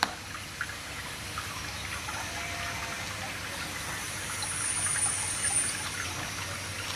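Steady, low outdoor background noise with a sharp click just after the start and a lighter one a little later; a faint high whistle comes in during the second half.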